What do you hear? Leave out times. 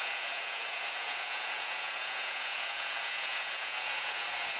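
Greyhound track's mechanical lure running along its rail: a steady, loud mechanical whirr and grinding with a faintly wavering whine.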